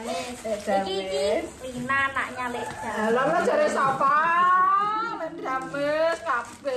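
People's voices talking and laughing excitedly, with the loudest, high rising exclamations about three to four seconds in.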